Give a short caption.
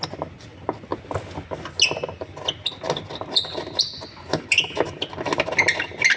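Irregular metallic clicks and knocks of a socket wrench and steel seat-frame parts being handled while the seat bracket bolts are undone.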